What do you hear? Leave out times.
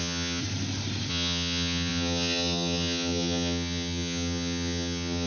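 Union Pacific SD70ACe diesel-electric locomotive.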